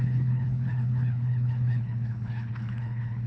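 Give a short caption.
A large flock of geese passing overhead in long skeins, a continuous overlapping chorus of honking calls. Underneath runs a steady low hum that is louder than the birds.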